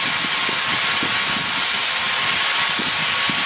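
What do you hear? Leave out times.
Angle grinder shaping a wooden knife handle of osage orange and cedar.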